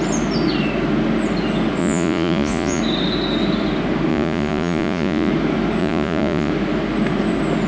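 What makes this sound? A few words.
traffic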